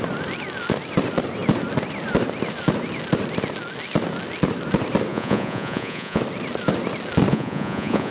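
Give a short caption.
Aerial fireworks display.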